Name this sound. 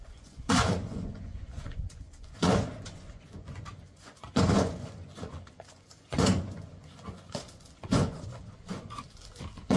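tool blows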